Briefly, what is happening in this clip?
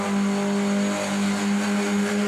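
Lada saloon doing a burnout: its four-cylinder engine held at high, steady revs while the rear tyre spins and squeals on the tarmac.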